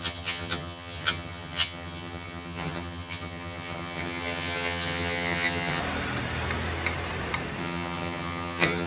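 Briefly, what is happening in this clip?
Metal cooking utensils clinking against steel pots and a mesh strainer basket.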